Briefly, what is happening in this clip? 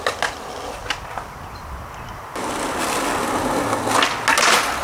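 Skateboard wheels rolling on concrete, with sharp clacks from tricks: tail pops, the board and trucks hitting and grinding on concrete ledges, and landings. It comes in several short clips cut together.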